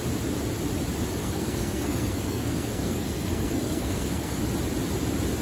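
Mountain stream water rushing at a waterfall, a steady, even noise with no breaks.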